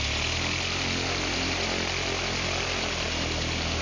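Jabiru air-cooled aircraft engine turning its propeller on a ground run, running steadily with its note dropping slightly about half a second in. It keeps running after the fuel has been shut off in a fuel-cut test.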